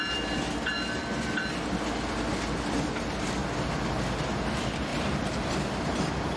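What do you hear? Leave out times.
A CSX diesel freight train.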